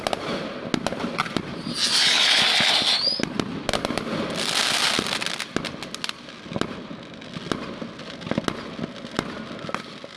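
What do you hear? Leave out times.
Fireworks display: a dense, rapid string of bangs and pops as multiple shots launch and burst.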